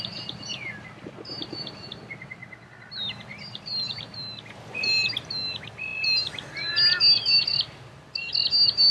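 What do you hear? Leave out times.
A flock of whistling ducks calling.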